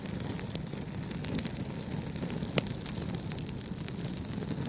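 Wood fire crackling, with irregular sharp pops and snaps over a low steady rumble.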